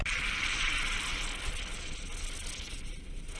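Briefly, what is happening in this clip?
Aluminium stovetop moka pot being readied for coffee: clicks and clinks as it is handled and unscrewed.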